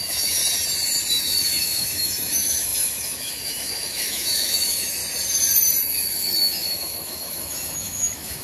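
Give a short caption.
Freight cars of a long mixed manifest train rolling past: a steady rumble and clatter of steel wheels on rail, with high, wavering wheel squeal from the cars.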